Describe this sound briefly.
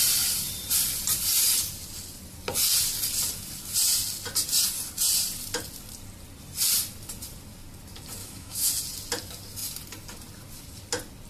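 Wooden spatula stirring black-eyed peas and diced potatoes in a simmering steel pot.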